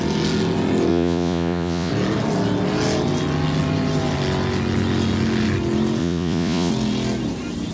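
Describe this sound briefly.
Engines of ice-racing cars running on the course, their pitch rising and falling as they rev and lift.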